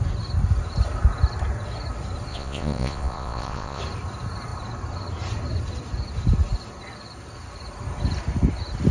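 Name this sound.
insect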